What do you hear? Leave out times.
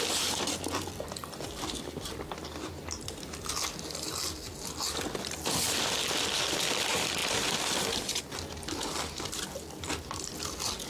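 Close-miked chewing and mouth sounds of a person eating French fries, with small crunches and clicks.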